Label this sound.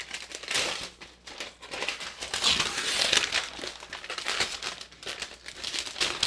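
paper wrap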